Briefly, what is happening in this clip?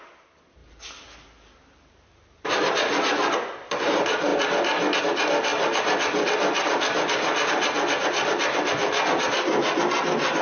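Hammer and dolly tapping quickly on the welded steel seam of a 1987 Porsche 911's wheel-arch lip. The strikes come in several runs of rapid, even, metallic blows with short pauses between them.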